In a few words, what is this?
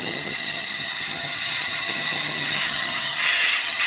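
steam locomotive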